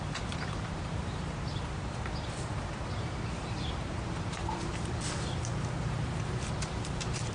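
Young puppies moving about, making scattered light ticks and taps, with a few faint short squeaks, over a steady low hum.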